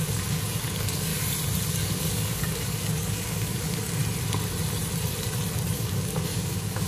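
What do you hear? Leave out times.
Thick chili paste sizzling as it fries in a wok and is stirred with a plastic spatula, with now and then a sharp tap of the spatula against the pan.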